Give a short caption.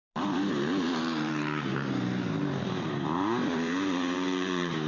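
Off-road dirt bike engines revving up and down hard under throttle as they ride through sand.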